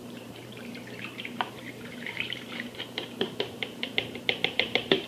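Metal spoon scraping and tapping inside a plastic bowl as the warm milk and melted butter are emptied out: a run of quick ticks, about five a second, that grows louder and ends in a sharper knock.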